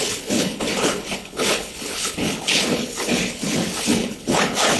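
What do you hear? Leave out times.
Plastering trowel scraping and smoothing wet cement plaster on a wall in repeated strokes.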